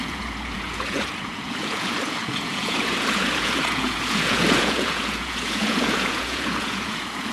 Rostrevor, Northern Ireland - Tide Going Out
Recorded with a pair of DPA 4060s and a Marantz PMD661